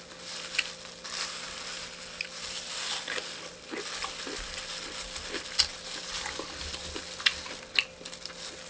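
Rustling and crackling of a disposable plastic glove as a hand presses and gathers rice on a foil-lined tray and handles crispy fried chicken, with many small clicks and crinkles.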